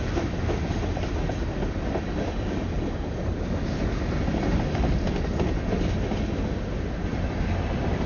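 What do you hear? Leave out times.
Freight train's tank cars and covered hoppers rolling past close by, steel wheels clattering over the rail joints with a steady rumble.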